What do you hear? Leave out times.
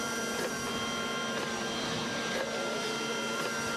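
Concrete mixer truck running at the pour, its machinery giving a loud, steady mechanical whine with several held tones.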